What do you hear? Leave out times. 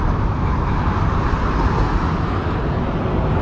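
Steady road traffic noise from a busy multi-lane highway below, cars passing without a break.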